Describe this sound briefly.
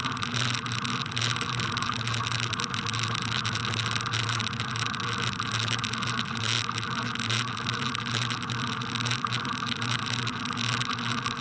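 Riding noise picked up by a bicycle-mounted camera: a steady rumble from the tyres on packed snow with a continuous fine rattle from the shaky camera mount.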